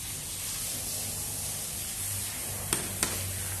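Steady hiss with a low hum underneath, and two sharp clicks about a third of a second apart near the end.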